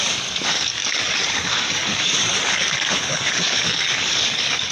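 Pigs rooting and pushing through wet, matted water-hyacinth: a steady wet rustling and splashing, with irregular crackles from the dry leaves.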